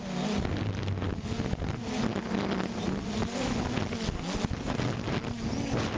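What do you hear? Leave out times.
3DR Solo quadcopter's motors and propellers buzzing steadily, heard through the onboard camera's microphone, the low hum wavering in pitch as the throttle shifts. Wind rushes across the microphone throughout.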